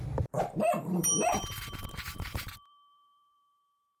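A dog gives two short barks, and a bright bell ding about a second in rings on briefly.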